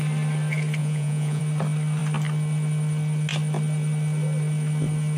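A steady low electrical hum, with a few faint clicks of small tools and parts being handled on an opened iPhone 7, the sharpest about midway.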